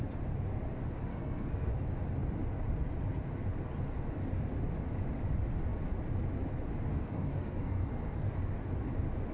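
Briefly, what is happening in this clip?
Steady road and engine rumble heard from inside a car cruising at a constant speed on an open road.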